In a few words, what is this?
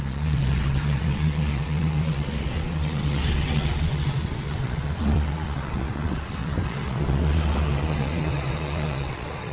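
vehicle engine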